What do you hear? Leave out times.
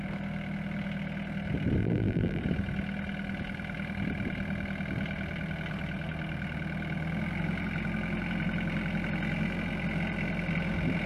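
A compact tractor's Mitsubishi S4L 1.5-litre four-cylinder diesel engine runs steadily.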